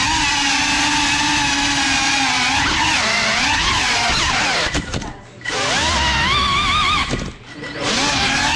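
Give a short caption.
GEPRC CineLog 35 cinewhoop's brushless motors and ducted propellers whining steadily, the pitch wavering up and down with throttle.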